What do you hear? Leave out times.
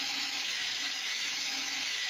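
Angle grinder with a thin cut-off disc cutting through a flat steel plate: a steady, loud, high-pitched grinding of the disc biting into the metal.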